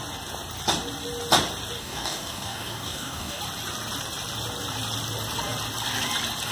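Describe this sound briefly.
Fountain water splashing steadily.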